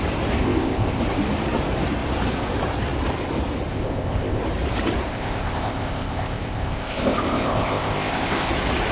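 Sea waves washing and splashing against rocks, a steady surf noise that eases slightly for a moment past the middle.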